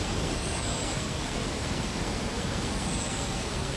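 Steady outdoor background hiss, with a short, very high whistle that falls in pitch, heard twice about two seconds apart.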